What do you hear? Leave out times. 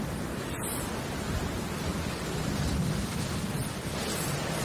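Storm at sea in a film soundtrack: steady rain and wind noise over a low rumble.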